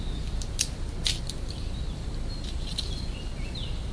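Sykes's monkey biting into food held in its hands: a few sharp crunching clicks in the first second and a half and one more near three seconds, over a steady low hiss. Faint short bird chirps come near the end.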